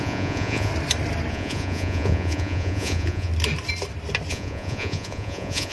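Small clicks, rustles and metallic clinks of enamelled copper winding wire and stator laminations as a coil is pressed by hand into the tight slots of a motor stator. A low steady hum runs underneath and drops away about three and a half seconds in.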